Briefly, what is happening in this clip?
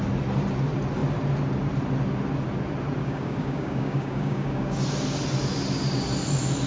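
Vintage R33/R36 subway train running at steady speed, with a steady low hum under the running noise.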